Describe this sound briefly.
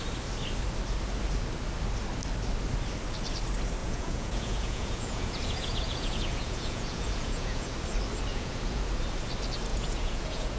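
Outdoor ambience: a steady hiss of background noise with scattered short bird chirps.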